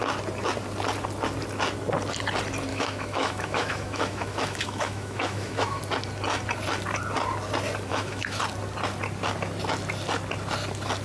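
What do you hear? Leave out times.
Close-miked mukbang eating: crunchy bites of raw cucumber and wet chewing of rice with sambal petai, full of quick sharp mouth clicks and smacks.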